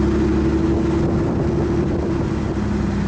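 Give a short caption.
Car engine running steadily with road and wind noise, heard from inside a moving car.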